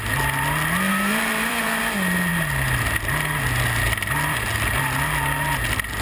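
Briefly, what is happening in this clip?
Midget race car engine heard onboard, its revs swinging up and down again and again, with several sharp dips and recoveries.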